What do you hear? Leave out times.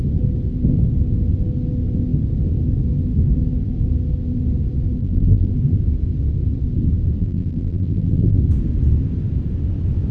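Loud, low, muffled rumbling noise of a covered or mouthed camera microphone.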